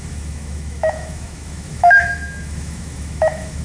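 Garmin nüvi 255W GPS navigator's touchscreen beeping as its on-screen buttons are pressed: three short beeps about a second apart. The middle one is the loudest, with a higher second tone that rings on a little longer.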